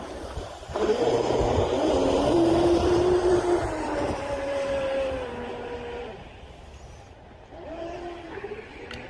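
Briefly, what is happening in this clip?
Deltaforce 35 RC boat motor running hard on the water.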